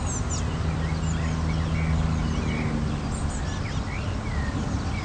Strzeszyn district, Poznan outskirts - field ambience
recorded on a dirt road around crop fields in the outskirts of Poznan. Mellow morning summer ambience. Some distant reflections of construction works. Flies buzzing by. (sony d50)